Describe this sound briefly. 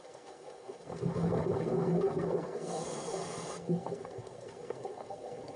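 Scuba diver breathing through a regulator underwater, heard through the camera housing.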